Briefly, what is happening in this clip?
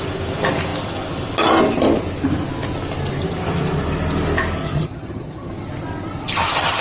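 Hot oil sizzling in a kadhai as spinach bhajji (pakoras) deep-fry.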